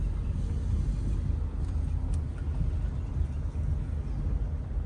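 Car driving slowly, its engine and tyre rumble heard from inside the cabin as a steady low drone.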